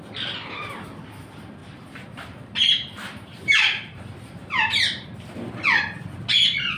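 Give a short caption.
Parakeets squawking: short harsh calls, each falling in pitch. A couple come early.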